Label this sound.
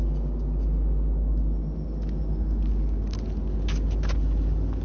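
drone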